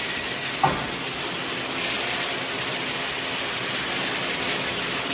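Automatic fan guard grill looping and welding machine running with a steady hiss, and one sharp clack just under a second in.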